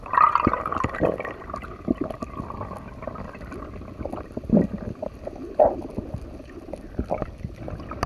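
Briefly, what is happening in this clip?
Underwater sound heard through a diver's camera housing.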